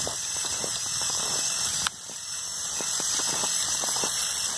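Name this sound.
electric motor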